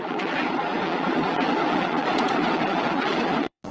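Steady rushing background noise picked up through a video-call microphone, growing louder for about three seconds. It cuts off suddenly near the end as the microphone is muted.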